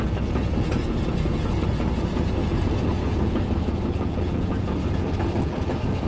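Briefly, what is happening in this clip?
Caterpillar D6D crawler's diesel engine running steadily under load at about 1400 revs, pulling an eight-furrow plough, with steel track clatter.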